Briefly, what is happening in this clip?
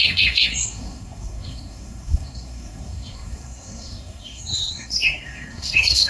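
Birds singing.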